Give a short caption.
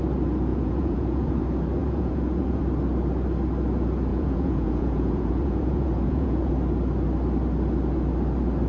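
Steady cabin noise of a Boeing 737-700 in flight: its CFM56-7B engines and the rushing airflow make a constant deep rumble with no change in pitch or level.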